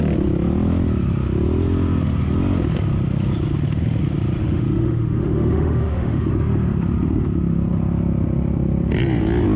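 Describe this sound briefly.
Off-road dirt bike engine running hard and revving up and down as it races over rough ground, with rattling and clatter.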